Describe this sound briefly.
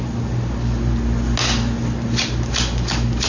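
Tarot cards shuffled overhand by hand.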